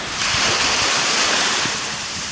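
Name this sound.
ambient noise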